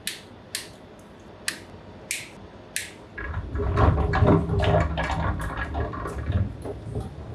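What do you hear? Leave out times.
Cutters snipping off zip-tie tails.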